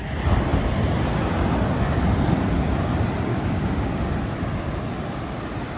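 Surf washing on a sandy beach, with wind rumbling on the microphone: a steady rush that swells about half a second in.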